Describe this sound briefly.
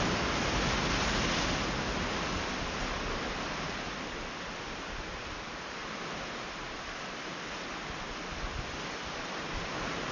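Sea waves breaking and washing on a rocky shore, a steady rush that swells in slow surges, with wind gusting on the microphone and giving a low rumble and a few buffeting thumps.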